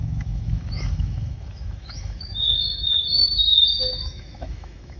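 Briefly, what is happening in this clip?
Forest ambience.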